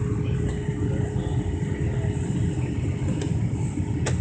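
Steady, loud jet-airliner cabin noise on approach: a low rumble of engines and airflow, with the landing gear lowered, carrying a constant hum. A single sharp click near the end.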